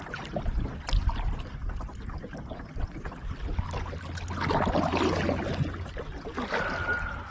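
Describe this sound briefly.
Kayak paddling: the paddle blade dipping and pulling through the water in irregular splashing strokes.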